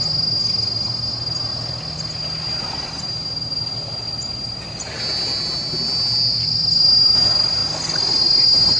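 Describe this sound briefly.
Insect buzzing.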